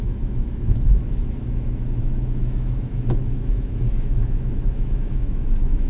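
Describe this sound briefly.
A car driving along a road: a steady low rumble of road and engine noise.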